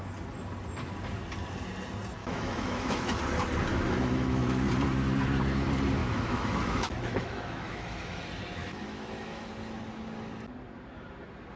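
Road traffic: cars and a van driving past on a town street, with engine hum swelling through the middle as a vehicle passes, then dropping back. A sharp click sounds about six and a half seconds in, and it goes quieter near the end.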